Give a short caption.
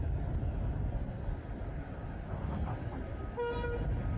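Irish Rail 071 class diesel locomotive, with its 12-cylinder two-stroke EMD engine, pulling away under load with a laden spoil train.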